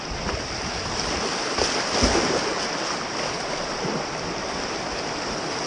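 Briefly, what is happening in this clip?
Steady rushing outdoor noise of wind and creek water. A few brief low thumps break through.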